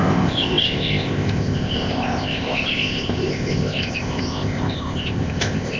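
Birds chirping, many short calls over steady low background noise.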